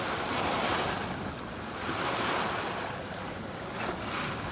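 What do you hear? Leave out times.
Water rushing and splashing along the hull of a sailboat under sail, mixed with wind buffeting the microphone.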